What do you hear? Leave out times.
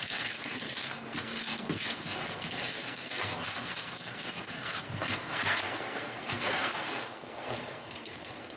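Aluminium foil crinkling in irregular bursts as hands spread and smooth it flat on a workbench.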